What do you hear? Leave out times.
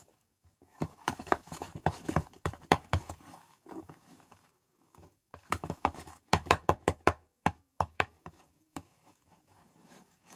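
A spoon stirring a slime mixture of shaving foam and glue in a clear plastic tub, knocking and scraping against the plastic in quick runs of clicks with short pauses between.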